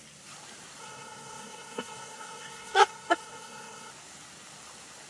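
Steady hiss of a jet of water spraying from a hose-fed fitting into a swimming pool. About three seconds in come two brief vocal sounds in quick succession.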